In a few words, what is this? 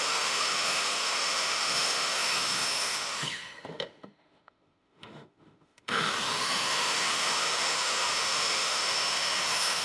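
power tool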